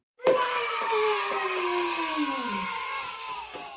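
A group of children cheering a long "yay" together, starting suddenly about half a second in, the voices sliding down in pitch and fading out near the end.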